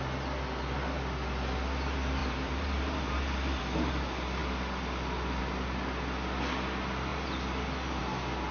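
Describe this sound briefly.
Distant airport ambience: a steady low rumble with a constant mechanical hum, like engines and ground machinery running far off, and a few faint ticks.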